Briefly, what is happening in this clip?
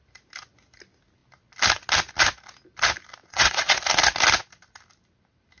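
Stickerless 3x3 speedcube's layers being turned, clicking and clacking.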